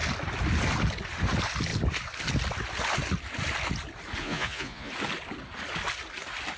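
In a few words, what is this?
footsteps in water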